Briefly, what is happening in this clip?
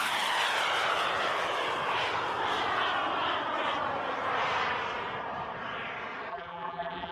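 Swiwin SW120B turbine of an Xcalibur RC jet flying past.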